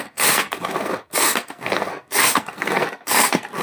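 Hand-held pull-cord food chopper chopping boiled eggs: each yank of the cord spins the blades inside the plastic bowl with a short rasping whirr, about once a second, five or so times.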